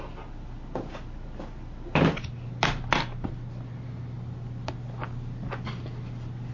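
Hard plastic pistol case being opened: a few sharp plastic snaps as the latches are released, the loudest about two to three seconds in, then lighter clicks as the lid is lifted.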